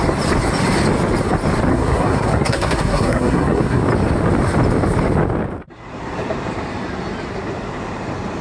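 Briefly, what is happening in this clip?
Kaveri Express passenger train running at speed, a loud rumble and rattle of the wheels on the track.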